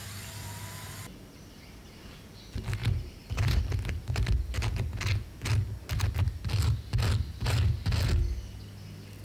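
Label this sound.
crunching fries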